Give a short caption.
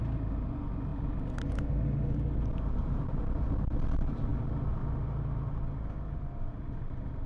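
Mercedes-Benz Citaro G C2 articulated city bus idling at a stop.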